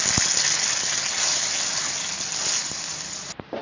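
Masala paste thinned with a little water sizzling loudly in a hot pan as a wooden spatula stirs it. The steady hiss cuts off suddenly about three and a half seconds in, leaving a few soft spatula scrapes against the pan.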